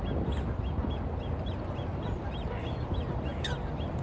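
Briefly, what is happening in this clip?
Water birds calling.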